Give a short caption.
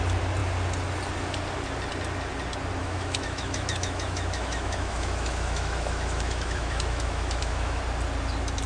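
Small songbirds chirping in short, quick series of high notes over a steady low rumble.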